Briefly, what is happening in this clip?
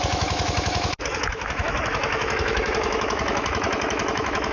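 Engine running the tubewell pump with a fast, even thudding, over the rush of water pouring from the outlet pipe.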